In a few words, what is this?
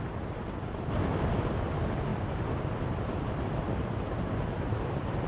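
wind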